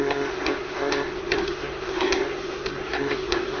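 Riding noise from a moving bicycle: a steady hum at one pitch over an even rushing noise, with a few faint ticks.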